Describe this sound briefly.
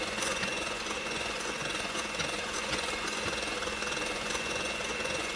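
Hamilton Beach electric hand mixer running steadily with a high whine, its beaters whipping eggs in a glass bowl, with a few light ticks.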